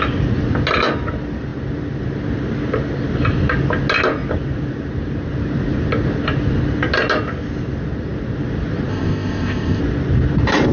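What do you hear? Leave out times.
Metal-on-metal clanks.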